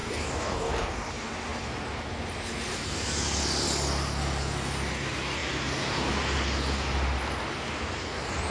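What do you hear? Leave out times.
Road traffic: vehicle engines running and passing, with a low engine hum that swells and fades several times. Mixed with it is the distant rumble of a jet airliner on approach.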